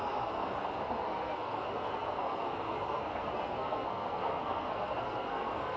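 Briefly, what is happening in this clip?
Fast, shallow river rushing over a wide riffle: a steady, even rush of water.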